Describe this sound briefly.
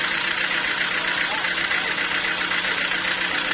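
Sawmill engine running steadily at idle while the log is being positioned.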